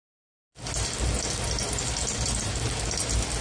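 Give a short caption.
Chopped garlic frying in a little canola oil in a hot pan.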